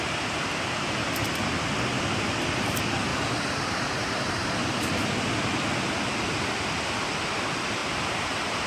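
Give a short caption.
A wide waterfall on the Genesee River rushing steadily, an even, unbroken wash of falling water.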